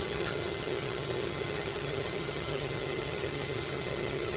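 Steady whirring hum of a fan or motor with a held tone, broken by a few soft low thumps.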